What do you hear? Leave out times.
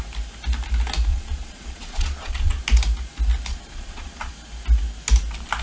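Typing on a computer keyboard: an uneven run of keystroke clicks, each with a dull low thud.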